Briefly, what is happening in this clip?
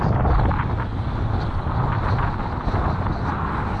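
Wind buffeting the microphone and water rushing and splashing under a kiteboard riding fast across choppy water, a continuous loud noise with no break.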